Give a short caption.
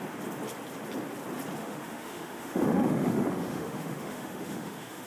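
Thunderstorm: rain pouring steadily.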